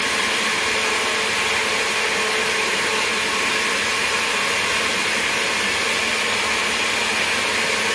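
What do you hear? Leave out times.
Countertop blender running at a steady speed, chopping whole Scotch bonnet peppers in vinegar down to a puree.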